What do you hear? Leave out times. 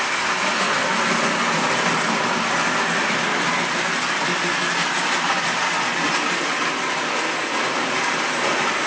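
Distler H0 battery-powered toy train running on its track: a steady whir of the small motor mixed with the rattle of the wheels.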